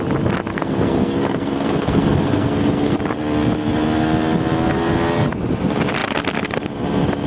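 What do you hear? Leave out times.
Motorcycle engine running under way.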